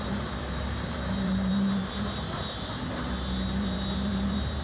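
Concrete pump's diesel engine and hydraulics running steadily during a pour, a loud drone whose tone swells twice, about two seconds apart, over a constant low hum and a high whine.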